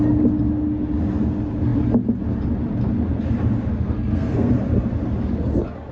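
Shonan Monorail 5600-series suspended monorail car running, heard from the cab as a steady low rumble. A steady hum over it stops with a click about one and a half seconds in. The noise drops near the end as the car slows into a station.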